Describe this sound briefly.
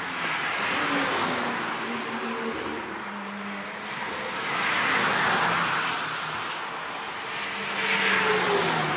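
Cars driven hard on a racetrack, engines revving as they pass one after another.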